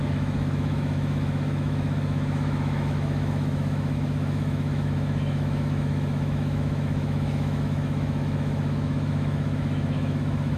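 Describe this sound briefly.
Class 150/2 diesel multiple unit's underfloor Cummins diesel engine, heard from inside the carriage, running with a steady, even note.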